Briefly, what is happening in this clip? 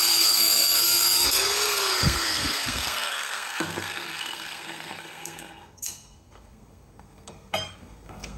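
Angle grinder with a thin cutoff wheel cutting through square steel tubing.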